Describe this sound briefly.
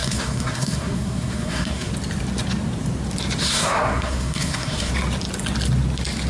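Pinscher eating chunks of food from a bowl.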